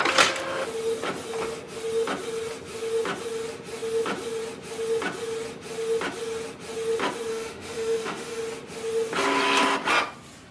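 Canon PIXMA TS3700 inkjet printer printing a nozzle check pattern: the print head carriage shuttles back and forth with a whine pulsing about twice a second and a light click at each pass. Near the end comes a louder, brief whir as the sheet is fed out.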